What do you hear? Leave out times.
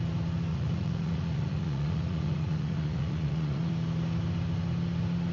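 Side-by-side UTV engine running under way, holding a steady pitch.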